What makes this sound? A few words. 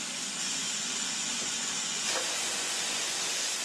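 steam locomotive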